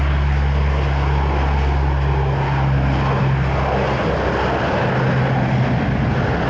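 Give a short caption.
Lockheed CC-130H Hercules turboprops running as it taxis, a steady high whine over the propeller drone.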